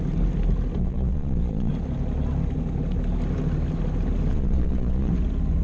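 Jet ski engine running under way, a loud, steady low drone, with wind on the microphone.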